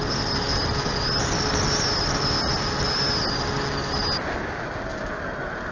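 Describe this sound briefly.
Electric motor and three-blade propeller of a foam-board RC plane whining steadily in flight, with rushing air noise under it; the pitch wavers up and down with throttle.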